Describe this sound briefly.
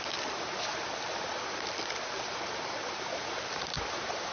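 A metal-bladed digging tool chopping into soil and roots again and again, digging out a bamboo shoot.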